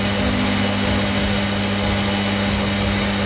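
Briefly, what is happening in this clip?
Metal lathe running steadily, its cutting tool facing a 4140 steel back plate, with a constant motor hum under the cut.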